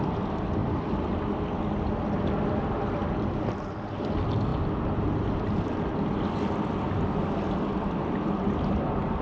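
Steady wind rushing over the microphone and water sloshing around a small inflatable boat, with a low steady hum underneath.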